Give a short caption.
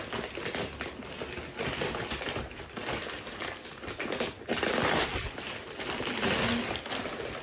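Cardboard shipping box and its packaging being handled: irregular rustling, crinkling and scraping.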